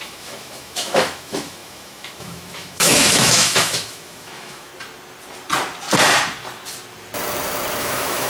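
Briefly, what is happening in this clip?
A cat scrambling at and into containers: a few short bursts of scraping and knocking.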